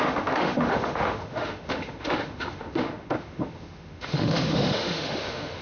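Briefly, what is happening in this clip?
Bare feet running and thudding on a wooden dock, a string of scattered knocks.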